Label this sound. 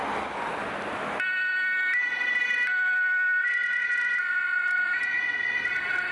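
ambulance siren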